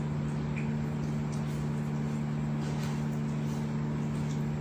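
Steady low machine hum that holds one even pitch throughout, with a faint click near the end.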